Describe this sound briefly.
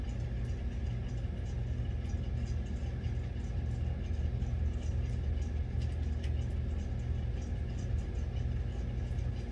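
A steady low mechanical hum, like a running motor or engine, unchanging throughout, with a faint steady high tone above it.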